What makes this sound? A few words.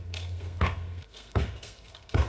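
thump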